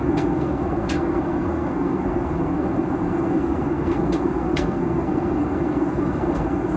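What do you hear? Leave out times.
Steady cabin noise inside a Boeing 737-900 during descent: the even rush of its CFM56-7B turbofan engines and the airflow over the fuselage, heard through the cabin, with a few faint clicks.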